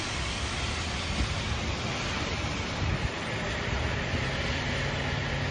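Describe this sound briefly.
Steady hiss of rain and of cars driving on wet roads.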